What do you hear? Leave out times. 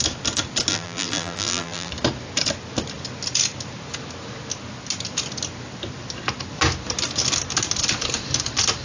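Small Phillips screwdriver driving laptop fan screws back in.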